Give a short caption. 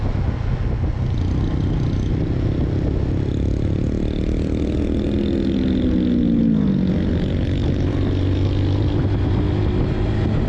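Motorcycle engine running at riding speed with wind noise.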